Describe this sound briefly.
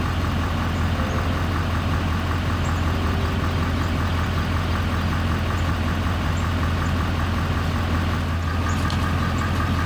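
A vehicle engine idling with a steady, unchanging low hum.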